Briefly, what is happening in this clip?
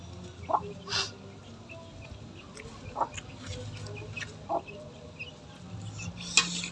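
Chicks peeping.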